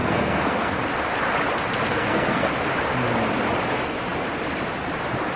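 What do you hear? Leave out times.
Steady rushing noise of wind and sea on open ocean.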